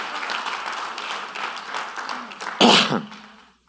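A congregation applauding, the clapping fading away over about three seconds, with one short call from a voice near the end.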